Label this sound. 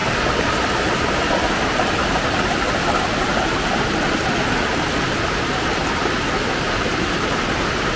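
waterfall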